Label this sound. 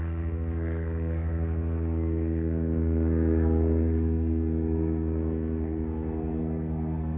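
diesel locomotive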